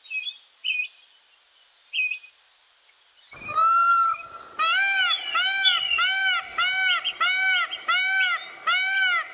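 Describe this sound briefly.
Small songbirds chirping, with short high notes and quick trills.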